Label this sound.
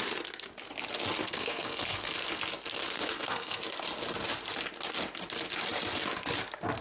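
plastic packet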